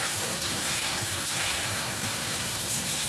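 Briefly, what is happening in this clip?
Pieces of boiled pig-head skin frying in soy-based sauce in a pan.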